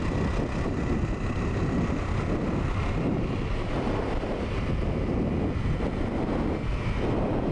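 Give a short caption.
Dual-sport motorcycle riding at road speed: steady wind rush over the camera microphone with the engine running underneath.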